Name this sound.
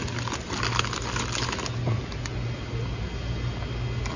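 rustling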